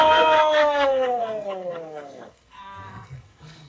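A person's voice: one long drawn-out exclamation lasting about two and a half seconds, wavering at first and then slowly falling in pitch, followed by a shorter, fainter vocal sound.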